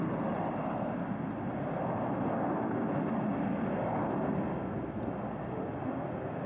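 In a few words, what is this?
jet airliner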